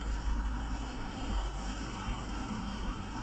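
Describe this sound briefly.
Small gasoline engine of a walk-behind airless line striper running steadily.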